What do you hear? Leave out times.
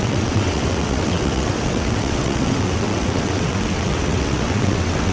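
Steady rushing of shallow river water flowing around stepping stones, an even hiss with no distinct events.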